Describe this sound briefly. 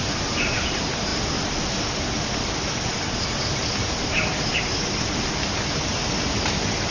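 Steady high-pitched trilling of crickets and cicadas, with a bird giving short chirps now and then over a soft hiss of light wind.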